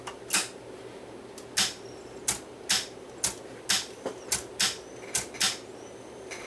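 Technics RS-M45 cassette deck's tape transport clicking and clacking as a cassette is loaded and the transport buttons are pressed: about a dozen sharp, irregular clicks over a steady low hum.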